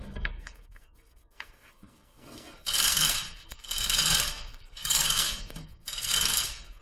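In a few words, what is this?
power tool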